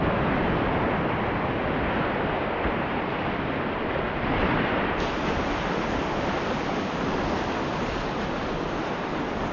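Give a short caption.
Whitewater rapids rushing steadily, heard close from a kayaker's PFD-mounted camera, with low rumbling buffeting on the microphone.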